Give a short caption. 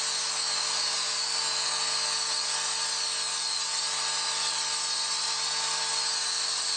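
Kärcher K2 electric pressure washer running, with the loud hiss of its foam cannon spraying snow foam.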